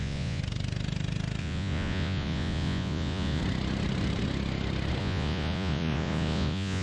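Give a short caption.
Go-kart engine running hard on the throttle, its note dropping and climbing again a few times as the kart slows and accelerates.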